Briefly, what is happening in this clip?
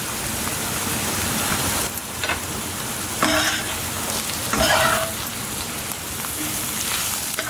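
Pieces of shaggy parasol mushroom sizzling as they fry in oil in a frying pan.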